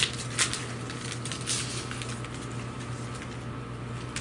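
A few short rustles of paper being handled, near the start and again about one and a half seconds in, over a steady low hum.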